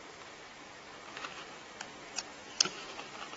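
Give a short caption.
Pages of a small paperback book turned by hand: faint, irregular paper flicks and soft rustles, with a few sharper ticks as pages snap free of the thumb.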